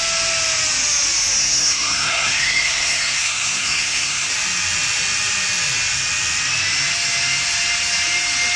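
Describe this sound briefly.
Hand-held grinder with a small abrasive disc running against the metal of a Kawasaki KZ1300's generator cover, its whine sagging and rising again over and over as the disc bites and eases off.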